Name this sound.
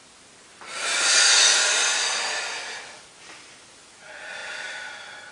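breathing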